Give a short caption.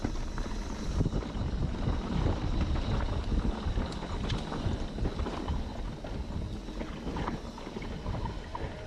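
Wind buffeting the microphone over the rumble and rattle of a mountain bike rolling down a dirt trail, with scattered sharp clicks and knocks from the bike over rough ground.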